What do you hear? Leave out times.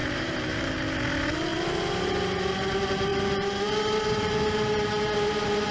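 Racing quadcopter's four brushless motors and propellers whining, heard from the camera on board.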